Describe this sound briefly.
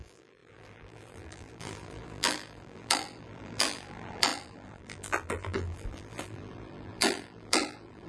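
Torque wrench ratcheting in short runs of sharp clicks while tightening 17 mm engine mount bolts to 52 lb-ft.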